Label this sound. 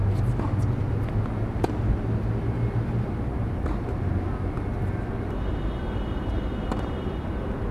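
tennis ball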